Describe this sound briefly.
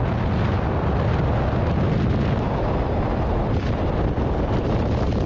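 Motorcycle accelerating hard on a speed run.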